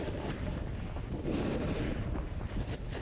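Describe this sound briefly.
Wind buffeting the microphone of a camera carried by a skier going downhill, a steady rumble.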